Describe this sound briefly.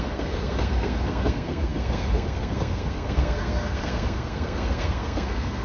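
Freight cars of a manifest train, covered hoppers and tank cars, rolling past close by: a steady low rumble with the clickety-clack of steel wheels over the rail joints.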